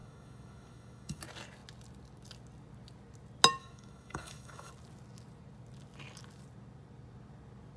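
A metal serving spoon scooping thick muffin batter and dropping it into a muffin tin: a few soft knocks and scrapes, and a little past three seconds in one sharp clink of the spoon against the dish with a brief ring.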